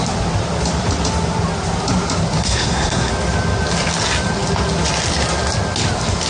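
Hands squeezing and kneading wet foam-bead slime: soft squishing and crackling, with three sharp pops as the slime is pressed and pulled apart.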